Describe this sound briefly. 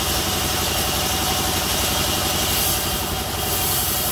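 Sawmill saw running steadily while a wattle log is fed through it for cutting.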